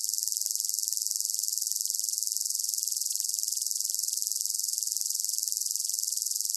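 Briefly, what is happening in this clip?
Steady high-pitched hiss, even and unchanging, with no other sound.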